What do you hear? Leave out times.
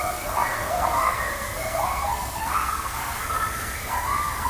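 A pack of coyotes howling and yipping in chorus: many overlapping calls that slide up and down in pitch, over a steady low rumble.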